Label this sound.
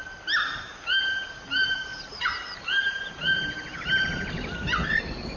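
toucan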